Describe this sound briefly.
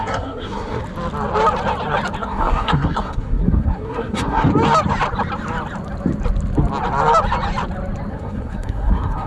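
A flock of Canada geese on the water honking and calling continually, many voices overlapping.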